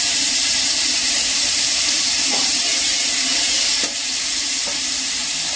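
Sliced yellow cucumber sizzling in a hot frying pan, a steady hiss of frying and steam. A light knock about three and a half seconds in, after which the sizzling is a little quieter.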